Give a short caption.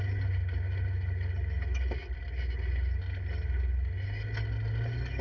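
Polaris RZR 1000 side-by-side's twin-cylinder engine running, heard from inside the open cab; the revs rise and fall over and over as the throttle is worked at crawling pace over rocks.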